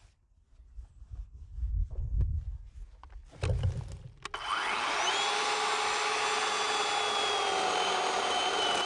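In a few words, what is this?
chainsaw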